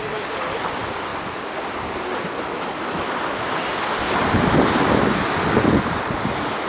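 Wind buffeting the microphone over the rush and splash of open-ocean water along a sailing yacht's hull, growing louder about halfway through.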